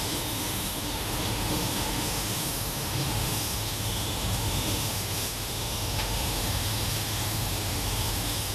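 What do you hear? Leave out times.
Steady rushing air hiss in a car paint booth, from an air spray gun laying base coat and the booth's airflow, with a low steady hum underneath.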